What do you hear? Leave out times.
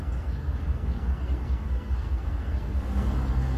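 Covered hopper cars of a freight train rolling slowly along the track, a steady low rumble. A few sharp metallic clanks or squeaks stand out now and then.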